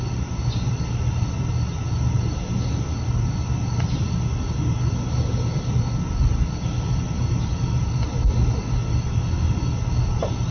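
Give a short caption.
Crickets chirping steadily, with high, even, repeating notes over a low steady rumble.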